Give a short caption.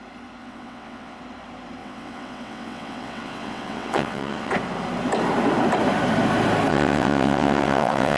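Volvo road-rail wheeled excavator driving along the track past the listener.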